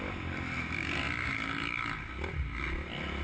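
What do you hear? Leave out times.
Dirt bike engine heard from an onboard camera during a race. It revs up and down over and over as the throttle is worked through the jumps and turns, with a few sharp knocks along the way.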